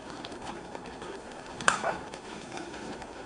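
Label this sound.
spice grater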